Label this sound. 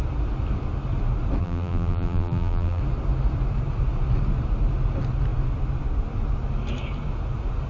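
car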